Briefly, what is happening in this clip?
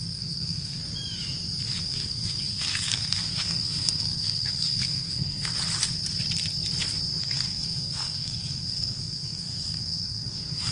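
Steady, high-pitched chorus of insects chirring without a break, with scattered soft clicks and rustles and a low steady hum underneath.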